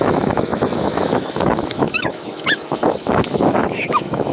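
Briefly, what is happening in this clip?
Wind buffeting the microphone of a hand-held camera, with rubbing and knocking handling noise as it is carried along on a walk.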